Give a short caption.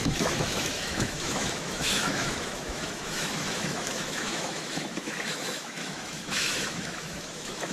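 Breaking surf rushing and splashing over and around a kayak as it is launched through the waves, with wind buffeting the microphone.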